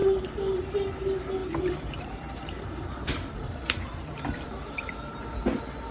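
Tap water running into a plastic basin while hands swish and rub green beans in the water, with a few sharp clicks and small splashes.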